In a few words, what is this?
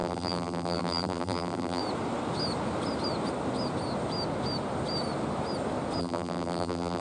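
munia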